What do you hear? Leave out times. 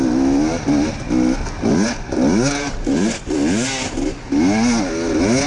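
Enduro dirt bike engine heard from on board, revving up and down over and over as the bike is ridden along a rutted, muddy forest trail.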